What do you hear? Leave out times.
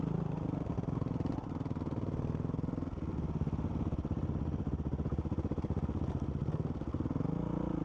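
Off-road enduro motorcycle engine running under way over rough ground.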